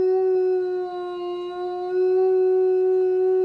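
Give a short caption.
Eastern timber wolf howling.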